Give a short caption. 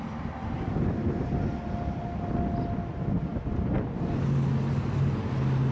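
Outdoor traffic noise with wind buffeting the microphone.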